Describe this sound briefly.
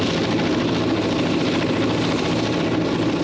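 EMD 567-series two-stroke, Roots-blown diesel locomotive engine working steadily as the train runs, heard from the locomotive's roof.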